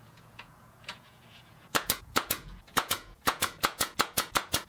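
A 23-gauge pneumatic pin nailer is fired in quick succession into the corner of a mitered cedar frame, shooting pins to hold the glue-up. It makes a rapid run of sharp pops, about five a second, starting about two seconds in, with a few faint clicks before that.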